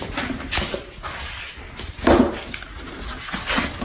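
Light scraping and tapping of a wooden stick stirring resin in a paper cup, with one sharp knock about two seconds in.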